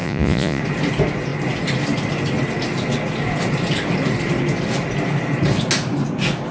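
Kitchen tap running while hands are washed under it, with a sharp click about five and a half seconds in.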